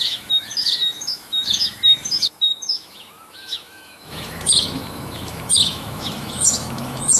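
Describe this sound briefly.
Small garden songbirds chirping and singing, a busy mix of short high chirps and warbled phrases.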